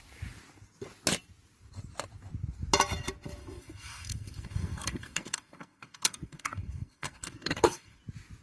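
Aluminium Trangia cook set being taken apart by hand: pans, lid and kettle clinking and clanking against each other. There is a sharp clink about a second in and a ringing clank about two and a half seconds in.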